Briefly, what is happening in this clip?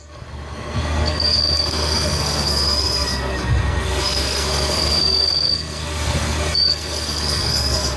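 Button turning tool on a Haas SL10 CNC lathe squealing in a high pitch as it rough-cuts the spinning workpiece. The squeal opens as a few short chirps.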